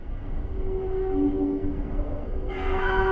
Vohwinkel-Mitte, Wuppertal, Deutschland - Schwebebahn Station Vohwinkel
Waiting in the station on the next train. Train is turning around in the station.
Nordrhein-Westfalen, Deutschland, European Union, 11 July 2013, 07:39